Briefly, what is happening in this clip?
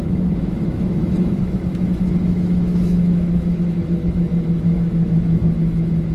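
Boeing 737-800's CFM56 turbofan engines heard from inside the cabin.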